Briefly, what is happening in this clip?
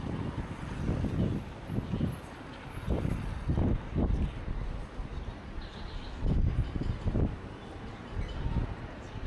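Busy city street ambience: traffic running.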